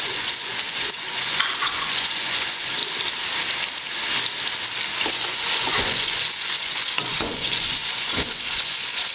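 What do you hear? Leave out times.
Sliced onions and whole spices frying in hot oil in a pot: a steady sizzle, with a wooden spoon stirring and scraping against the pot now and then. The onions are being browned to golden brown.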